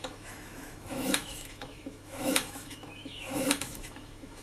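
Kitchen knife slicing a peeled carrot lengthwise into thin slabs on a countertop. Three slow cuts about a second apart, each a short scraping stroke through the carrot ending in a light tap of the blade on the surface.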